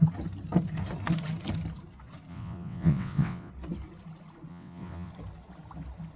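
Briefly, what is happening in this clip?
Small waves slapping and splashing irregularly against the hull of a 1965 Sunfish sailboat under way, over a steady low rumble.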